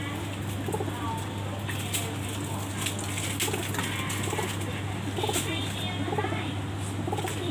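Domestic pigeons cooing in repeated low, rolling phrases, with a few sharp clicks midway, over a steady low hum.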